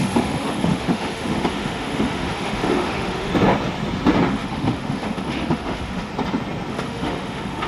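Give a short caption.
A steam locomotive and its train approach and pass close by, growing louder.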